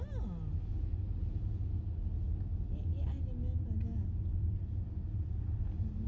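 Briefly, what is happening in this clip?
Car driving on a wet town street, heard from inside the cabin: a steady low rumble of engine and road noise.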